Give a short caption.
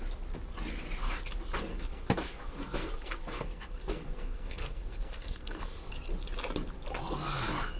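Close-up chewing of instant noodles, with a metal fork clinking and scraping against a small steel bowl on a steel plate.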